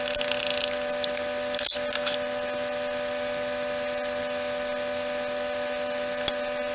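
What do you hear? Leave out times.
Spatula scraping thick, sticky peanut butter bread batter out of a mixing bowl into a glass loaf pan.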